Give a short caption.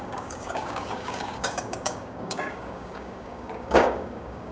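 Crème pâtissière mixture being transferred from a mixing bowl back into a saucepan: a kitchen utensil scrapes and clicks against the bowl.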